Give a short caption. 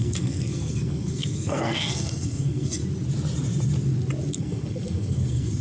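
Close-miked eating by hand: wet chewing, lip smacks and short clicks of fingers working rice and curry, over a steady low rumble.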